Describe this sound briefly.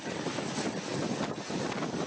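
Racing go-kart engines heard from an on-board camera at speed.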